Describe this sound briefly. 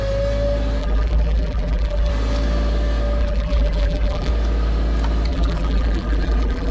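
Bobcat MT100 mini track loader's engine running at high throttle.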